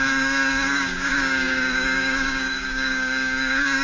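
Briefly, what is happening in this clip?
Fantic Caballero 50 two-stroke dirt bike engine heard up close while riding.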